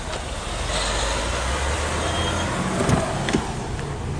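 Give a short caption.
Vehicle noise swelling and fading over a low rumble, with a few sharp clicks and knocks.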